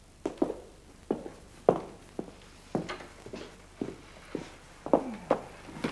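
A woman's footsteps in a small room, about a dozen short, irregular steps, ending as she sits down on a sofa.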